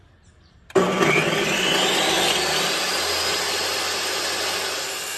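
Einhell table saw switched on about half a second in, its whine rising as the blade spins up to speed, then running steadily.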